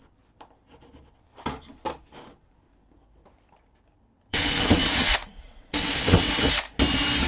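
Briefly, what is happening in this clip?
Makita 18V cordless drill pre-drilling holes in a timber board.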